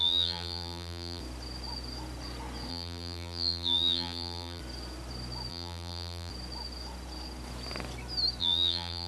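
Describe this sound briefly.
Rufous-naped lark singing.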